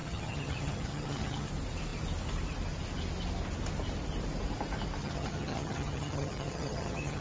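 Steady high-pitched drone of an insect chorus over a low background rumble, with a few faint chirps.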